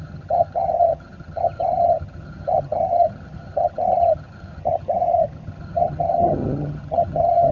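Spotted dove (tekukur) cooing in a steady repeated phrase, a short coo followed by a longer rolling one, about once a second. A low rumbling noise rises near the end.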